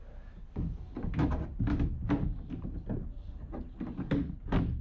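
Stuck bus interior cove panel above the windows being wrenched and prised loose: a run of irregular knocks and clunks, several a second, starting about a second in.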